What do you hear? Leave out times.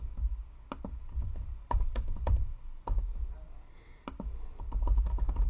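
Typing on a computer keyboard: a run of irregular key clicks with short pauses, over a low rumble underneath.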